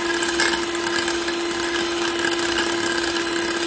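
Electric hand mixer running steadily on its high setting, a constant motor whine as its wire beaters whip egg whites and sugar in a ceramic bowl.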